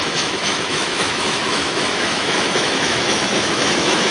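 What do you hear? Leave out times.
Loaded coal hopper cars of a freight train rolling past: a steady noise of steel wheels on rail, with a faint rhythmic clicking over it.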